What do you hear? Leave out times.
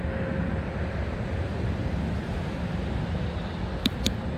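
Steady low outdoor rumble with no distinct source.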